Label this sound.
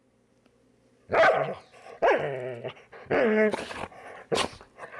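dog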